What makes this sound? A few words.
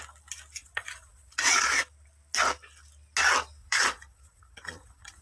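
ladle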